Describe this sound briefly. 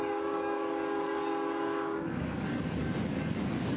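BNSF freight locomotives' air horn sounding a chord for a level crossing.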